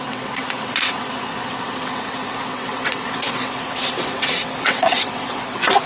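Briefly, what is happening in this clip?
Scattered clicks, knocks and scrapes of a moulded plastic instrument case being handled and worked open with a small tool.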